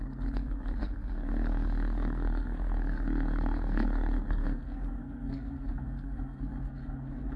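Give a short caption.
Off-road vehicle's engine running steadily as it drives along a dirt trail, with a constant low rumble.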